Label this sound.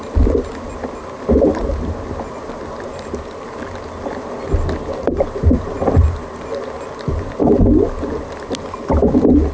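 water lapping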